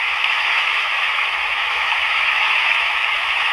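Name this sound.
sea waves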